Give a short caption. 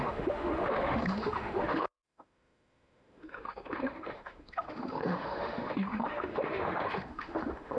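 Kayak paddle strokes in calm river water.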